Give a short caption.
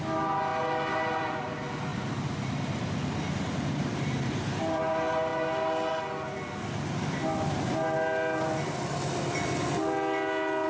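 Union Pacific diesel locomotive's multi-note air horn sounding six blasts, the last four in the long-long-short-long pattern of a grade-crossing warning. Under the horn is the rumble of the locomotives and wheels growing louder as the train closes in and passes.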